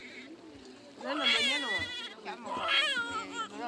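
High-pitched shouts and calls from children's voices, rising and falling in pitch and starting about a second in.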